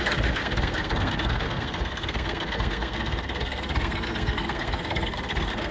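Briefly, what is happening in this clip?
Tractor diesel engine driving a lift-and-mixer machine, running with a fast, even clatter that holds steady throughout.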